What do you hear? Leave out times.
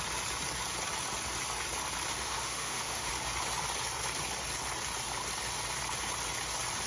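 Water pouring steadily into a koi pond from an inlet spout, splashing on the surface, over a low steady hum.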